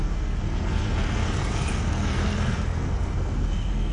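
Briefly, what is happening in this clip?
Inside a moving vehicle's cab.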